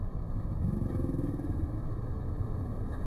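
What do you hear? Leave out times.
Steady low rumble of outdoor background noise.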